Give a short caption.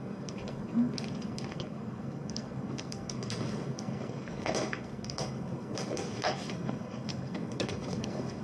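Plastic packaging being torn open and handled: irregular crinkling with sharp clicks and crackles, coming in quick clusters.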